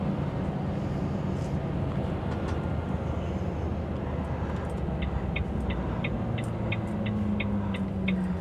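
Lorry engine running, heard from inside the cab, with the turn-signal indicator starting to click steadily about four and a half seconds in, about three clicks a second.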